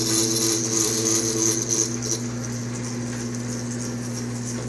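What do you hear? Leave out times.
Milling machine running a slitting saw through a metal tube clamped in a vise, slotting the tube.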